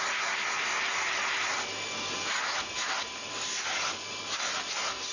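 Canister vacuum cleaner running, its hose nozzle sucking dust off and rubbing over the pleated filter of a cordless handheld vacuum. The rush of air changes as the nozzle is pressed and moved over the filter, and the sound cuts off suddenly near the end.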